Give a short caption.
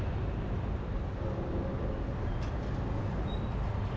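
Steady street traffic: motor vehicle engines running as a continuous low rumble.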